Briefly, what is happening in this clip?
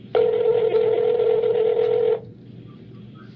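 Phone ringback tone heard through the handset's speaker.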